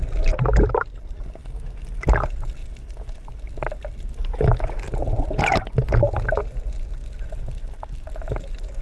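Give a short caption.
Water heard from a camera held underwater.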